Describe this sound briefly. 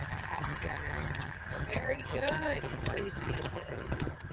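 Hoofbeats of a horse cantering on sandy arena footing.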